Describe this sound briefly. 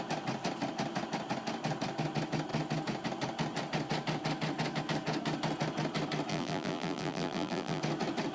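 CNY portable computerized embroidery machine stitching, its needle working in a rapid, even rhythm. It runs smoothly, the thread not breaking.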